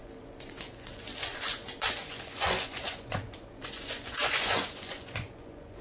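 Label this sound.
card pack wrapper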